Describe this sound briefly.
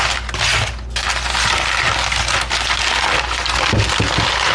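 Brown kraft packing paper crumpling and crinkling as it is handled and unwrapped.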